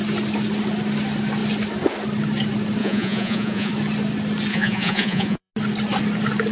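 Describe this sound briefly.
Hands scraping and pressing dry sandy soil, with scattered small crackles and taps, over a steady low hum.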